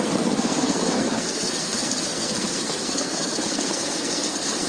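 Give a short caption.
Mi-17 helicopter running: steady turbine whine and rotor noise, changing abruptly in tone and balance several times.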